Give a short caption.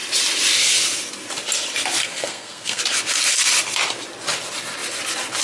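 Kitchen tap running into a stainless steel sink while red chili peppers are rinsed under the stream.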